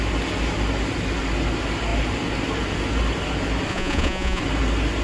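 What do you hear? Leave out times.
Steady background noise of a busy food stall: a constant low rumble with an even hiss over it, without distinct clatters or knocks.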